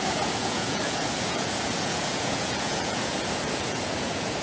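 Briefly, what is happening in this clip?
Whitewater rushing over rock ledges at a waterfall cascade, a steady, unbroken rush of water.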